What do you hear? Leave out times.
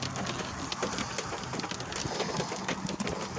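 Heavy rain falling steadily in a thunderstorm.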